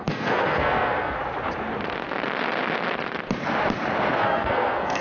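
Aerial firework shells bursting: a sharp bang just after the start, then two more close together about three and a half seconds in, over a continuous hiss from the display.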